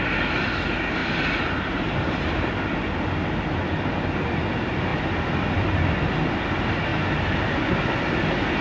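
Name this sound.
steam train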